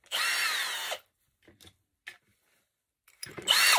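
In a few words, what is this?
cordless drill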